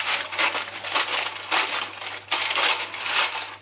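Kitchen scissors snipping through parchment paper, with the paper crinkling and rustling in a string of irregular cuts.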